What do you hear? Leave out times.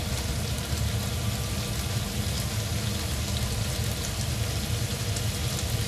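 Sausages sizzling and crackling faintly in a frying pan over a steady low hum.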